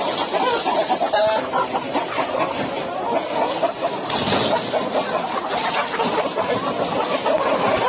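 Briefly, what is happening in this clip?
A flock of caged Aseel country chickens clucking and calling over one another.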